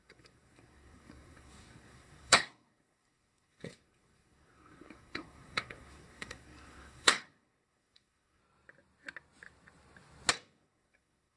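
Hammer blows on a steel chisel set alongside the weld of a microwave transformer's laminated steel core, cracking the seam open: three hard metallic strikes a few seconds apart, with lighter knocks and scuffing between.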